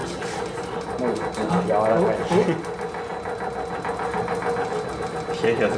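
Shaking table running under a balsa-wood model tower during a vibration test: a steady mechanical hum with a fast, dense rattle.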